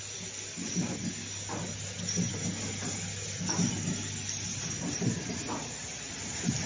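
Automatic cap assembly machine and belt conveyor running: a steady mechanical hum with a high hiss, and irregular short clicks about once a second.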